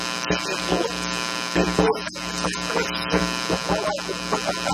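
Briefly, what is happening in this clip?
Steady electrical mains hum and buzz with many evenly spaced overtones, with a voice talking indistinctly under it.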